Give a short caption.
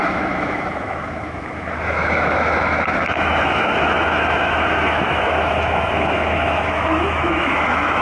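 Sea water rushing and washing steadily, swelling and easing like waves on a shingle shore.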